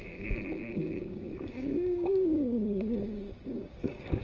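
Muffled underwater sound, then a person's voice humming or calling through the water, heard as one drawn-out tone that slides down in pitch over about a second and a half before fading.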